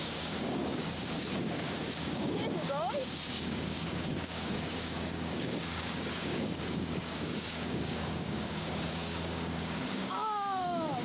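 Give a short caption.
Motorboat engine running steadily under a constant rush of water along the hull and wind on the microphone. Several short rising-and-falling "oh" exclamations from people aboard come and go over it.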